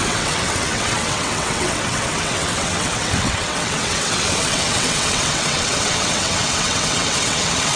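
Steady rushing hiss of a motorised disinfectant sprayer running without a break, its spray and pump noise unchanging throughout.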